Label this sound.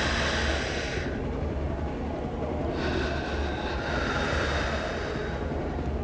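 breathing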